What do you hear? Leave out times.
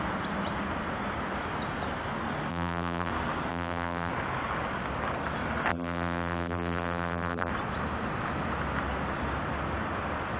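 Steady outdoor town ambience, a continuous noisy hiss and rumble.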